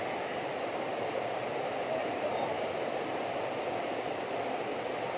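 Small waterfall pouring down a rock face into a pool: a steady rush of falling water.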